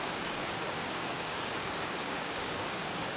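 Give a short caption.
Water pouring over a small stepped waterfall of rock ledges: a steady rushing hiss.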